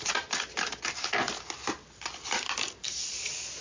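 A deck of tarot cards being shuffled by hand: a quick run of soft card flicks and snaps, then about a second of steady hiss near the end.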